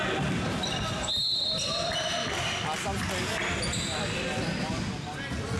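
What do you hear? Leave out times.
Sounds of a basketball game in play in a gym: a ball being dribbled on a hardwood court and players' voices calling out, echoing in the hall.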